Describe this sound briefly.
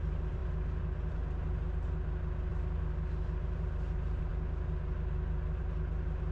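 Compact loader's engine running steadily, a constant low hum.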